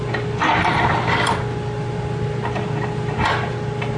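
Metal handwheel of a Moxon vise being turned on its threaded screw to clamp a board between the wooden jaws: a run of clicking and rattling about half a second in, then one sharp knock about three and a half seconds in. A steady low hum runs underneath.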